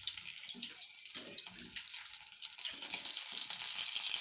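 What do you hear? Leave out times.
Hot oil sizzling and crackling steadily around gram-flour-battered pointed gourd fritters deep-frying in a kadai.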